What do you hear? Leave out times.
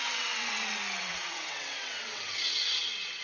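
Bosch 1617 router switched on, its whine rising as it spins up.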